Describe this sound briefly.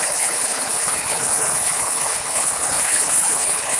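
Wide waterfall cascading over rock ledges into a pool: a steady rush of falling water.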